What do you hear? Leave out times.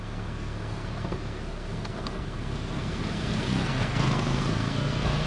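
Steady low hum inside the Fiat Palio's cabin.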